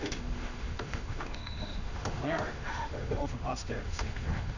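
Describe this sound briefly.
Low, steady rumble of wind and water around a small fishing boat.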